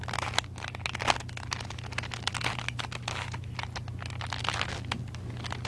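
A Rubik's Cube being turned quickly by hand: a rapid, irregular run of plastic clicks and scrapes as its layers are twisted.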